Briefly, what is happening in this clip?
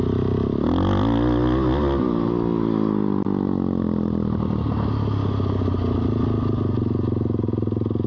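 Small single-cylinder engine of a Kymco Mongoose 90 mini ATV running steadily.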